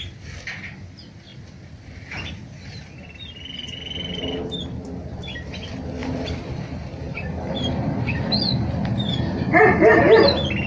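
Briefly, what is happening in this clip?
Caged crossbills, common crossbill and parrot crossbill, calling.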